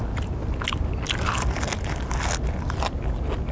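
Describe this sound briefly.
A person chewing mouthfuls of fresh raw leafy greens close to the microphone.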